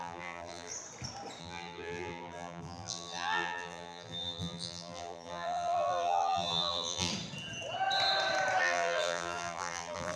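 A volleyball rally in a large echoing hall: the ball is struck with sharp slaps while players shout calls to each other, with the loudest shouts in the second half as the point ends.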